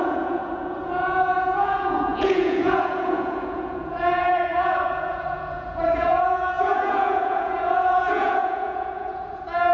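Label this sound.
group chant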